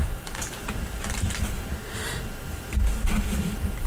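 Trading cards being handled: light clicks and taps as the cards are slid through the hands and set down on a table, with louder taps about three seconds in and again near the end.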